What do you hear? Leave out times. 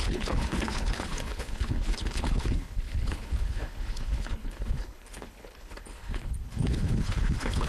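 Yeti SB6c full-suspension mountain bike descending rough forest singletrack at speed, heard from a chest-mounted camera: a steady rush and rumble of wind and tyres on dirt, with frequent sharp clicks and knocks as the bike rattles over rocks and roots.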